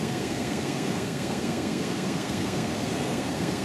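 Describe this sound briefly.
Mountain river rushing over and between rocks in a narrow gorge: a steady, even roar of water.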